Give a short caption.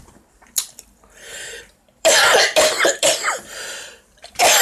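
A woman coughing into her fist: three loud bouts of coughing and throat clearing, each ending in a falling voiced sound. She puts it down to having a little cold.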